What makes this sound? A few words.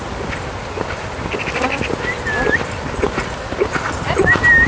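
horse hooves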